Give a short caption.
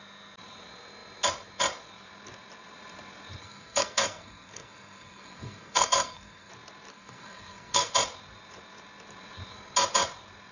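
Electric saw-chain sharpening grinder running with a faint steady hum.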